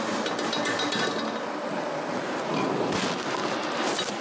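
Metal clinks and knocks from hand work on a tractor, a scatter of small taps with a louder knock about three seconds in.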